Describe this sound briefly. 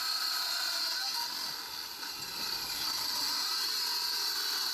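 Handheld electric circular saw cutting lengthwise along a wooden plank, with a steady high whine.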